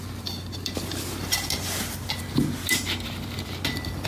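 Scattered small metal clicks and clinks of a steel spring hook and pliers knocking against the steel channel of a window balance as the balance spring is hooked back on; the loudest click comes just before three seconds in.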